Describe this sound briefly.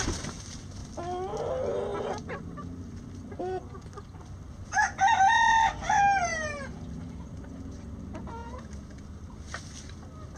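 Roosters crowing again and again, with hens clucking.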